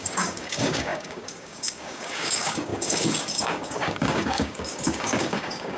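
A Cavalier King Charles spaniel puppy making small dog sounds while it plays close to the microphone, with scattered short scuffs and knocks throughout.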